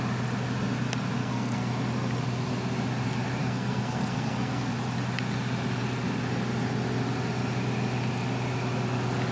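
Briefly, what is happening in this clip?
Claas Dominator 108 combine harvester running steadily under load while harvesting wheat: an even, unbroken low engine and threshing hum.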